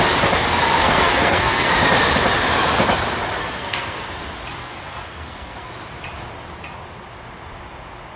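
A Lumo Class 803 electric multiple unit passing close by, a loud steady rush and rumble of wheels on rail that drops away about two and a half seconds in and fades as the train recedes.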